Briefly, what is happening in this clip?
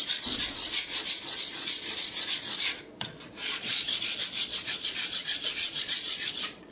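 A steel kitchen knife being sharpened on a whetstone: the blade is stroked rapidly back and forth, giving a fast, even rasping in three runs with brief pauses between them.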